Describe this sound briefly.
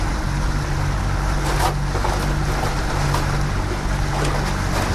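Yamaha 115 outboard motor running steadily at trolling speed, with water rushing in the boat's wake. A few sharp ticks come and go over the motor's steady drone.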